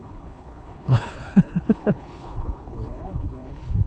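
A man laughing in four or five short bursts about a second in, followed by faint, indistinct talk.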